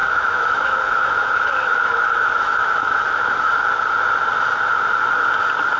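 Steady background hiss that stays even throughout, with a couple of faint light ticks about five and a half seconds in.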